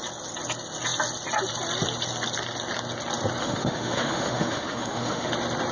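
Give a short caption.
Hot oil in an electric deep fryer sizzling and bubbling steadily as pieces of chicken are frying and more are lowered in.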